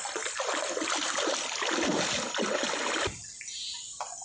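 Water sloshing and splashing as a person wades through a shallow stream, in uneven surges, stopping abruptly about three seconds in.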